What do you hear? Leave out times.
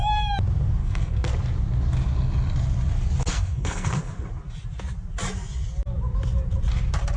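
Skateboard on concrete: urethane wheels rolling with a heavy low rumble, and many sharp clacks and knocks as the board is popped, lands and strikes the concrete ledge during repeated 5-0 bigspin-out attempts.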